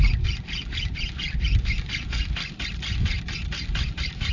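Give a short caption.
Spinning reel being cranked on a retrieve.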